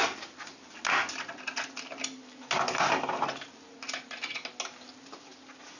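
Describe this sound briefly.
Hand work on a small steel part clamped in a bench vise: irregular metallic clicks, taps and short scrapes, stopping and starting.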